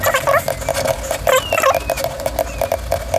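Computer mouse scroll wheel ticking rapidly as it is turned to zoom the view, many ticks a second, with two brief louder pitched sounds near the start and about a second in.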